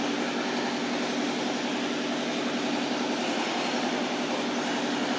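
A steady machine drone: a constant hum under an even hiss, with no change in level.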